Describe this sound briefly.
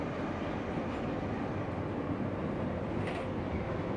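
Diesel locomotive hauling a train of coaches past along the platform: steady engine rumble and wheel-on-rail noise, with a faint tone that glides a little in pitch as the locomotive passes.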